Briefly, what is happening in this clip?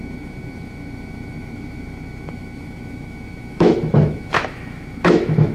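Helicopter headset-intercom audio.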